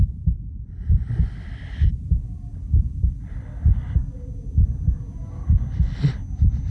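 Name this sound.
heartbeat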